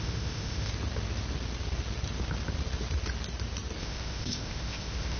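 Laptop keyboard typing on a MacBook Air: scattered single keystrokes, some louder than others, with a slightly heavier tap near the end.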